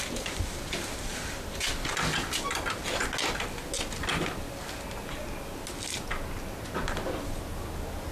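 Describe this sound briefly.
Scattered sharp clicks and knocks at irregular intervals, of varying loudness.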